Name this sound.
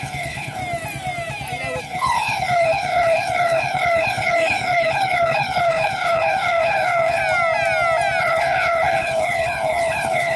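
police siren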